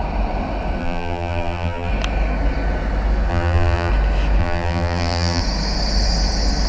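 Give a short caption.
GWR passenger train rolling slowly over curved track and points.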